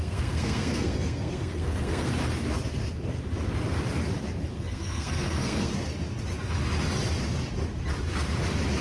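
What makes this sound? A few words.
freight train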